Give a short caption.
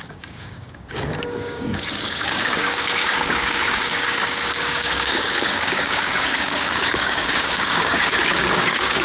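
Water and gravel slurry pouring and splashing down the sluice of a homemade bucket highbanker.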